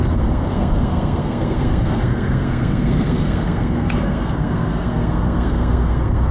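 Steady low rumble of a running motor with wind on the microphone; a sharp click about three and a half seconds in.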